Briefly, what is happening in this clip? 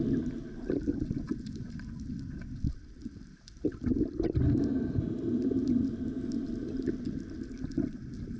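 Muffled rushing and gurgling water heard through an underwater camera housing on a freedive, with irregular knocks and bumps.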